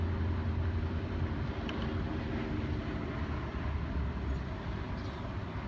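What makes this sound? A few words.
engine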